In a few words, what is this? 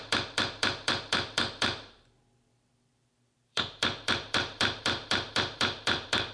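hammer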